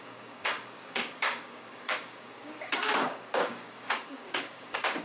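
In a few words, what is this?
air hockey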